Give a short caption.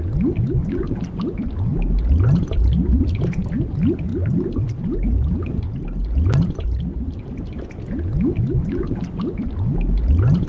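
Underwater bubbling: a steady, dense stream of low gurgling bubbles, with a sharper pop now and then.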